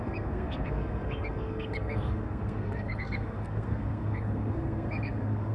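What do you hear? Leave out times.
Ducks calling on the water.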